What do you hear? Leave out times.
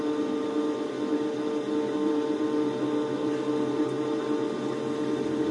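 Steady electrical hum of a running appliance, several held tones that do not change.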